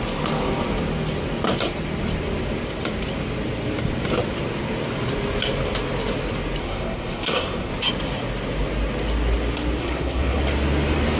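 Scattered sharp clicks and taps as a flat-screen TV's main circuit board is worked loose from its cable connectors and knocks against the metal back panel. Toward the end a louder rustling handling noise builds as the board is lifted out.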